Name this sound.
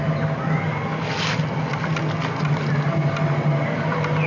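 hum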